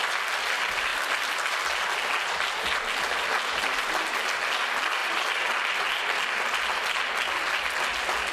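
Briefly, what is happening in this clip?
Audience applauding.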